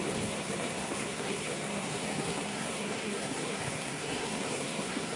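Steady rushing of fast water running over rocks in a stream by a small waterfall.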